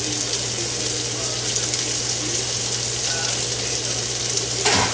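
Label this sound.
frying sausage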